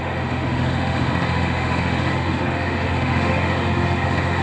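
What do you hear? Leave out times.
Solis 5012E tractor's diesel engine pulling a trailer through deep paddy-field mud, running steadily and growing louder as it approaches.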